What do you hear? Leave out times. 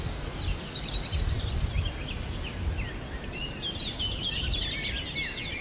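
Several songbirds chirping and trilling at once, an outdoor bird chorus, with a faint low rumble now and then.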